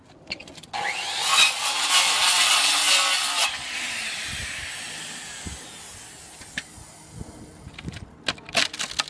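Handheld circular saw cutting through shingles and plywood roof decking for about three seconds, then the blade spinning down with a falling whine. Near the end, a run of sharp cracks and knocks as the cut decking is pried loose.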